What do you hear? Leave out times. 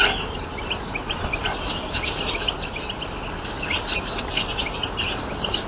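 Goldfinches and siskins chirping and twittering in short, faint high calls scattered throughout, with bits of scratchy rustling among them.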